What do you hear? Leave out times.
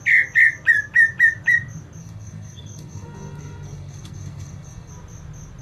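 Caged male cucak ijo (green leafbird) giving its agitated 'ngentrok' call.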